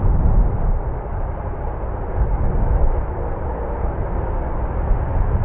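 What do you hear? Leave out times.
Airbus EC135 police helicopter, with twin Pratt & Whitney PW206B turboshaft engines, flying past in the air.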